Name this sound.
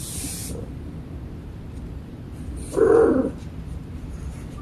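cat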